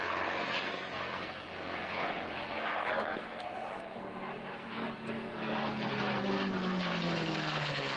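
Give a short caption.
P-51D Mustang's Merlin V12 piston engine and propeller running hard in a low fly-past.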